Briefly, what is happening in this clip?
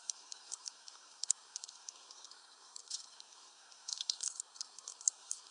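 Red squirrel cracking and chewing sunflower seeds: faint, irregular crunches and clicks of the husks splitting, often several in quick succession.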